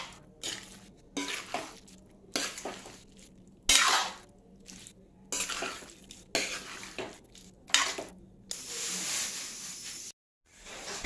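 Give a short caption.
Metal spatula scraping and clanking against an aluminium kadai while stirring chunks of papaya, in a dozen or so irregular strokes with a steady faint hum beneath.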